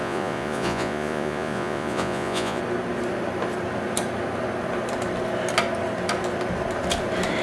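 Scattered sharp clicks and ticks of a hand screwdriver turning a small screw into a Dell Inspiron Zino HD's case, over a steady background hum.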